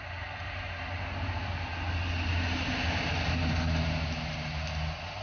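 A motor vehicle driving past: a low engine hum grows louder to a peak about three and a half seconds in, then fades away.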